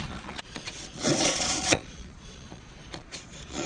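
A kitchen knife drawn through a handheld pull-through knife sharpener: two long rasping strokes of steel on the sharpening slot, about two and a half seconds apart.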